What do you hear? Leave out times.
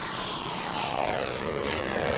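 Radio-controlled scale model jet flying past.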